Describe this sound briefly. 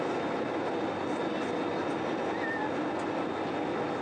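Steady cabin rush of an Airbus A320-200 on final approach, engine and airflow noise heard from a window seat, with a faint steady hum.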